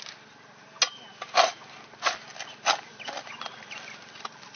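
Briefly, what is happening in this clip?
Spade blades stabbing and scraping into grassy soil and turf, heard as irregular sharp crunches and scrapes, some coming in quick pairs.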